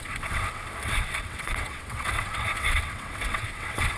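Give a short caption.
Skis running over snow, a steady hiss, with irregular low rumbling of wind on the microphone and scattered knocks.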